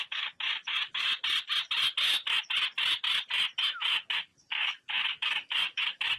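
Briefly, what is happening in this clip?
Recorded distress calls of the chao chảo, a bulbul.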